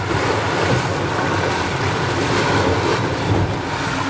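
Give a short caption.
Sailing trimaran under way: a steady rush of wind and water against the hull, heard from inside the cabin, with a few low thumps.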